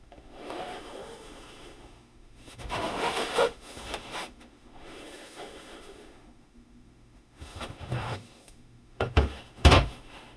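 Pencil drawing lines along a metal square ruler on a board, several scratchy strokes with the ruler rubbing and sliding over the surface. Two short sharp knocks near the end, the loudest sounds, as the ruler is shifted on the board.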